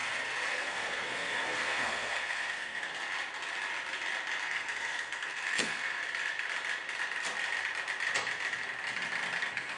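Trix Express H0-scale model train running on the layout: a steady whirr of the locomotive's motor and gears, with three sharp clicks in the second half from the wheels on the track. The sound drops away near the end.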